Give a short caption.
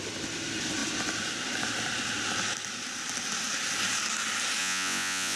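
TOMIX N-gauge model trains, the KiHa 8200 'Kita Alps' set among them, rolling over TOMIX superelevated track: a steady hissing rumble of small metal wheels on the rails and the models' motors.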